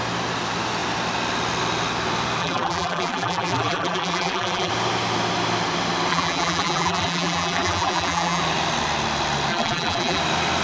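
Kubota tractor's diesel engine running steadily under load while its rotary tiller churns through flooded paddy mud, growing gradually louder as the tractor comes closer.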